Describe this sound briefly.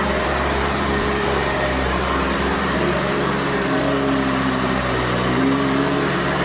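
Sanitaire SC679J commercial upright vacuum cleaner running steadily as it is pushed over carpet. Its motor hum dips briefly in pitch a few times.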